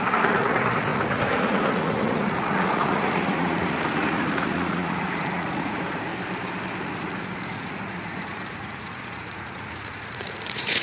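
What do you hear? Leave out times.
Pyro Demon "Amazing Fountain" ground-fountain firework spraying.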